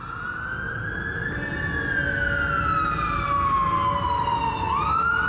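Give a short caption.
Emergency vehicle siren wailing in slow sweeps.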